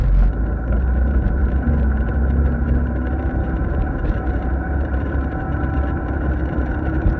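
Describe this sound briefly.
Engine of an off-road vehicle running as it drives along a rough dirt trail.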